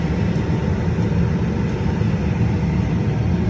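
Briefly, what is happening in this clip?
A lidded pot boiling hard on a gas stove: a steady rumbling hiss with scattered faint ticks.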